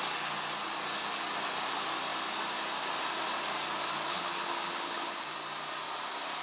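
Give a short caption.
Portable band sawmill running under load, its gas engine droning steadily while the band blade cuts lengthwise through a large log with a loud, steady hiss.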